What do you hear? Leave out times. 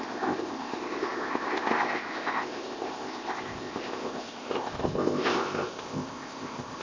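Steady rushing noise of riding down a groomed snow slope.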